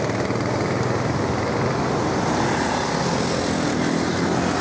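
Tour bus's diesel engine running steadily at low speed as the bus rolls slowly closer. A single high-pitched tone begins right at the end.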